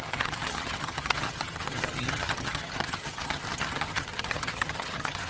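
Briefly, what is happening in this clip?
Steady rain falling, with many separate drops striking close by throughout.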